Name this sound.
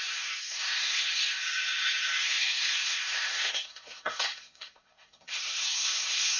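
jigsaw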